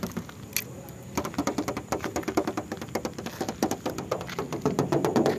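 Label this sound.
knocking on car body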